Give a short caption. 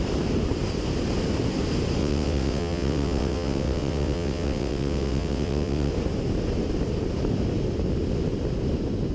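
Wind buffeting a camera mounted on the hood of a BMW X6 M driven at track speed.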